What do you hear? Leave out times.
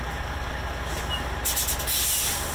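Semi truck's diesel engine, with straight exhaust stacks, idling with a steady low rumble.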